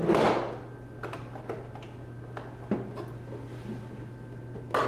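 Hard plastic ink reservoir of a continuous ink system being handled and turned over to move the ink from its back chamber to its front chamber: a brief rustling knock near the start, a few light clicks, and a sharper plastic click near the end.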